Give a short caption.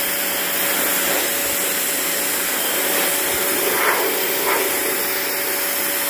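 Small electric pressure washer running, a steady motor-pump hum under the hiss of its water jet spraying a rusty steel grille panel. It starts up abruptly and runs without a break.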